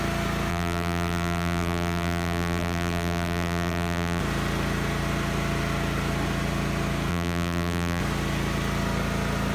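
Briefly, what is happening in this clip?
Engine of a Toro compact utility machine running steadily at a constant speed.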